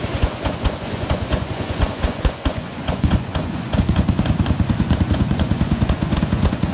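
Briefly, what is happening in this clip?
Machine guns firing fully automatic in a continuous barrage, bursts overlapping one another without a break.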